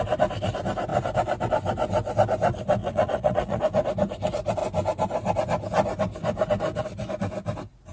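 Fine-tip plastic glue bottle squeezed with its nozzle dragging across kraft cardboard as it lays down lines of glue: a fast, continuous series of small scrapes that stops just before the end.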